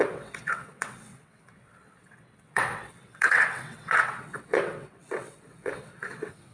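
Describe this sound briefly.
Crunchy biting into a hard, dark, foil-wrapped food held at the mouth, in two runs of sharp crunches.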